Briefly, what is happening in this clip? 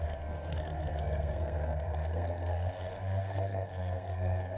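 Blade 350 QX quadcopter's motors and propellers whirring steadily, heard up close from its onboard camera.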